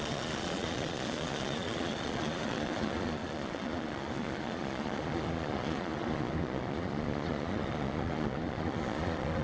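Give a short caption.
A double-headed steam train, NZR Ja-class 1271 and Ab-class 608, approaching and passing with a steady rush of locomotive and train noise, mixed with road traffic.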